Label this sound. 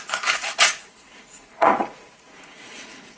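salt grinder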